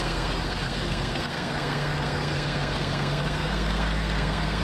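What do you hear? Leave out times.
Diesel dump truck engine running steadily under load while tailgate-spreading a load of stone up a steep slope.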